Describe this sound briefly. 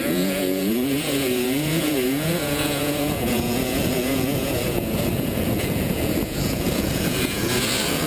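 The 1982 Frigerio-Puch 250 motocross bike's two-stroke single-cylinder engine, heard close up from on board, revving hard and dropping back over and over as the bike is ridden around a rough track, over a steady rushing noise.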